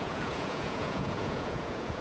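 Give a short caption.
Ocean surf breaking on a sandy beach.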